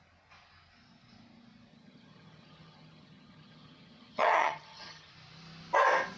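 Border collie growling low and steady, then barking twice, loud and short, about a second and a half apart. It is guarding its resting place on the sofa.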